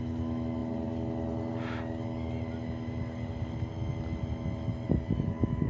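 Small radio-controlled toy boat's motor running with a steady whine over a low rumble. From about four and a half seconds in, irregular low knocks and crackles of water or wind hitting the boat join it.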